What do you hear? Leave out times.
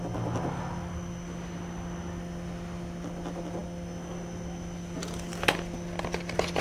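A steady electrical mains hum.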